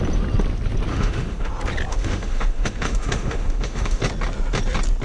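Irregular clicks and knocks, coming thicker in the second half, over a low rumble: a hang glider's frame and camera mount rattling as it is handled on the ground.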